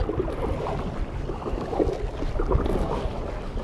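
Double-bladed kayak paddle strokes dipping into the water, with water splashing and gurgling around the hull of a plastic sit-on-top kayak, in uneven splashes.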